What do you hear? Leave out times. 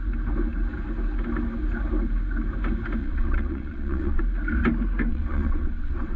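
Wind buffeting the microphone and water rushing past the hull of a Vaucluse Junior sailing dinghy moving fast on a reach, with frequent short slaps and knocks of spray against the boat.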